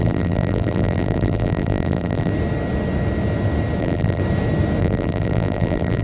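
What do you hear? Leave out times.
Boeing 787-10 jet engines running steadily: a constant rushing noise with a thin high whine over it.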